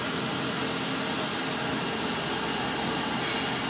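Kotec plate beveling machine running through a 45-degree bevel cut: the motor and milling cutter head make a steady, even machining noise as the plate is fed past the cutter.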